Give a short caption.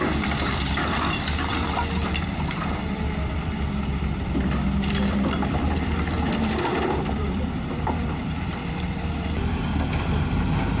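Excavator's diesel engine running steadily under load, with scattered sharp metallic clanks and knocks as it works.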